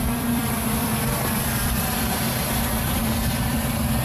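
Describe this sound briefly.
Strong gusting wind buffeting the microphone: a steady low rumble with a faint low hum underneath.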